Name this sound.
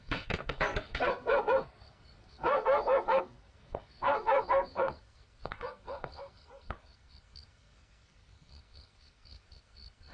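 dog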